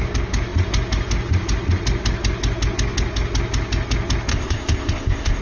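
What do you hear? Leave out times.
Lister D single-cylinder stationary engine running steadily.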